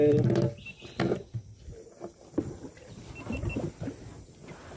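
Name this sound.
fish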